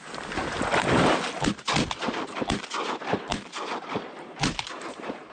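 Shotgun blasts, five in about three seconds, the first two close together.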